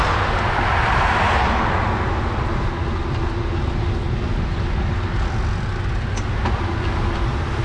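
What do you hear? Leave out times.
Steady low rumble of a bicycle ride recorded on the bike, from wind and rolling tyres. Rushing noise swells and fades several times.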